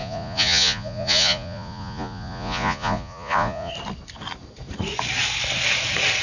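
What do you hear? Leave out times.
Short scraping strokes and one sharp knock, the sounds of a stone pestle working chili paste in a stone mortar.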